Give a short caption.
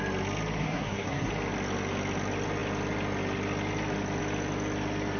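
John Deere 1-series sub-compact tractor's three-cylinder diesel engine running at a steady speed as the tractor drives over snow.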